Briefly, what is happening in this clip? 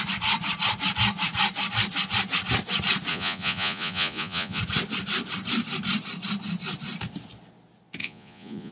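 A hand saw cutting through a piece of firewood in quick, even strokes.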